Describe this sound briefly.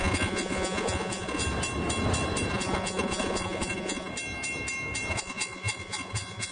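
A freight train of autorack cars rolling past close by.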